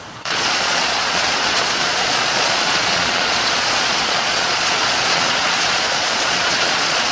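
Steady hiss of rain falling, which starts abruptly about half a second in.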